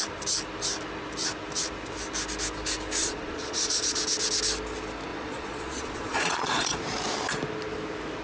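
A thin wooden model spoke rubbed back and forth on a hand-held sanding block, short scratchy strokes about three a second that quicken briefly around four seconds in. Near the end there is a louder rustle, then a single sharp click.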